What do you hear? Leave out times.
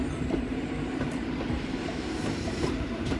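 Koleje Śląskie EN57KM electric multiple unit running past, a steady low hum under repeated clicks of its wheels over the rail joints.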